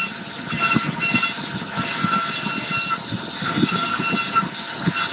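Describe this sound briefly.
CNC router spindle carving a wood panel.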